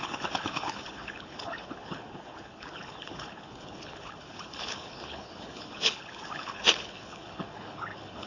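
Ducks bathing in a plastic kiddie pool of fresh water: a patter of small splashes and sloshing water, with two louder, sharper splashes a little past the middle.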